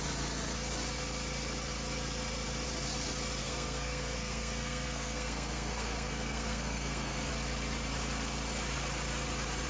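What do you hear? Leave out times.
Gas pressure washer's small engine running steadily, with the hiss of its high-pressure spray.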